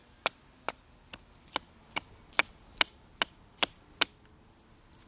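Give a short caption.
Marttiini Wilderness Axe, a small carbon-steel hatchet, chopping into a branch.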